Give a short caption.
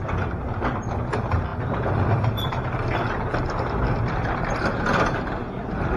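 Performax overhead garage door opener running and lowering a sectional steel garage door: a steady low motor hum, with the door's rollers clicking and rattling along the tracks.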